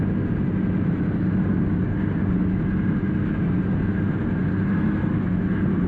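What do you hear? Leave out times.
Yamaha four-stroke snowmobile engine running steadily while riding a trail, heard from the rider's seat.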